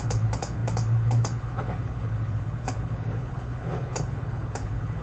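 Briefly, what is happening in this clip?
Light clicks from operating a computer, many in quick pairs.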